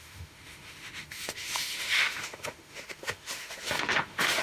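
Large sheets of drawing paper rustling and scraping as they are handled and one is flipped over, with the loudest rustle a little after four seconds in.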